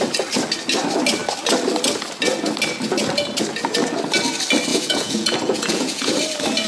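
Irregular clinking and clattering of cups and dishes, many quick clinks with short rings, over murmuring voices.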